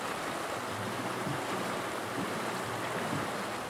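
Steady rushing of a shallow, fast-flowing river current over rocks.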